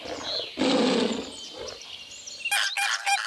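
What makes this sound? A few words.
sea lion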